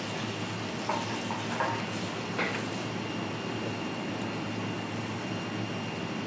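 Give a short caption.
Steady mechanical hum and hiss.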